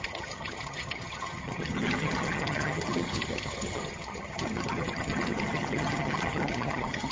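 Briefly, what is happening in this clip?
Scuba diver breathing underwater through a regulator.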